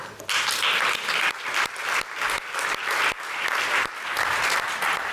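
Audience applause starting about half a second in, with sharper, louder single claps standing out about three times a second.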